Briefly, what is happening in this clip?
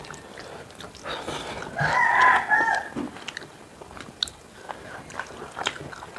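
Close-up eating sounds of two people eating rice and curry by hand: chewing, lip smacking and wet squishing of rice, with irregular small clicks of fingers and food on steel plates.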